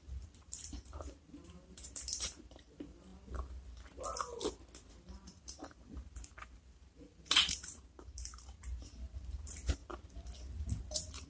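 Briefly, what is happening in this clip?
Close-miked eating of soft-cooked chicken feet and flat noodles in a spicy sauce: wet chewing and biting with irregular sharp crunches.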